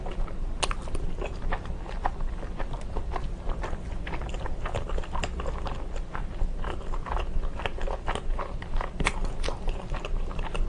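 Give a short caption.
Close-miked chewing and biting of an octopus fish cake bar (fish cake with minced octopus and vegetables): soft, wet mouth sounds with many small irregular clicks and a few sharper ones.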